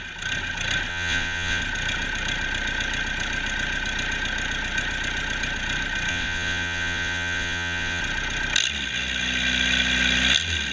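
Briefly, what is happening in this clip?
Cummins 4BT 3.9L turbocharged four-cylinder diesel running at a steady speed with a high whine over the engine note.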